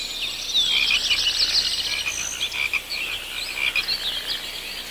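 A chorus of frogs calling: many overlapping, high-pitched rapid trills and croaks.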